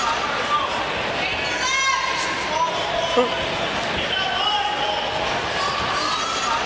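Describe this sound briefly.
Boxing-hall ambience during a round: a steady murmur of spectators with scattered shouted voices, and a few short sharp impacts from the fighters' exchange in the ring.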